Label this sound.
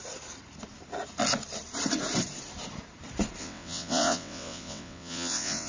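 cardboard box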